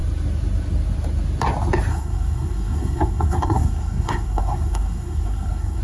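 Cardboard box being handled: a sharp tap about a second in, then a few lighter clicks and rustles of the packaging over near silence.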